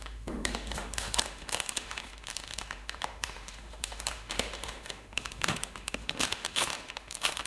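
Plastic ice cream bar wrapper crinkling as it is handled and pulled open by hand: a dense, irregular run of sharp crackles.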